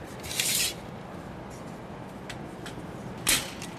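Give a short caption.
Screwless server rack rail being fitted to a rack post.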